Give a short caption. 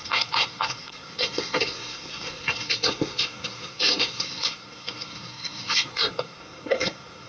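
Chopped garlic sizzling in hot oil in a metal wok, with a metal spatula scraping and clicking against the pan as it is stirred.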